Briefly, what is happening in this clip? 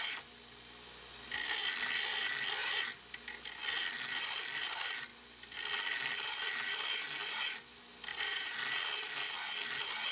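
Angle grinder with a grinding wheel grinding a thick steel cannon barrel, with two brief dips as it is lifted off.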